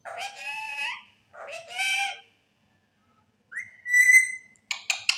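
Indian ringneck parakeet mimicking speech in two short phrases, then giving a whistle that rises and holds one pitch about four seconds in, followed by a quick run of four sharp short calls.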